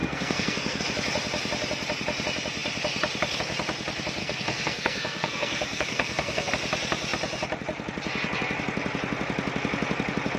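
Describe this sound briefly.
Large mobile circular sawmill running steadily, its engine-driven toothed blade ripping through a waru log, with a high cutting hiss over the steady drone of the engine. The cutting noise thins out briefly a few times as the log is fed through.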